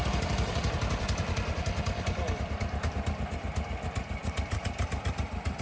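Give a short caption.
Tractor engine running close by, a fast, even beat of exhaust pulses.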